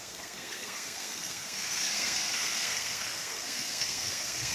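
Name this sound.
wind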